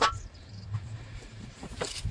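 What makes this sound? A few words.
chainsaw cleaning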